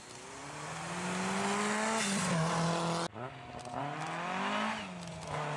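Rally car engine accelerating hard as it approaches and passes, its pitch climbing and then dropping at each gear change. The sound breaks off abruptly about halfway through and comes back as the revving starts again.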